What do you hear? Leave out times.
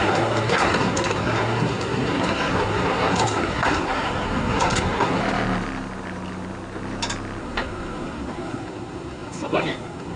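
Toyota Starlet EP82 race car's engine heard from inside its stripped cabin.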